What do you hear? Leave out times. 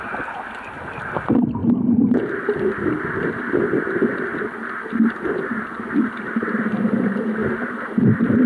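Uneven underwater sloshing and gurgling of water around a submerged camera while snorkelling.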